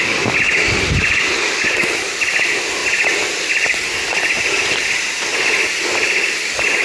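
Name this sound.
insects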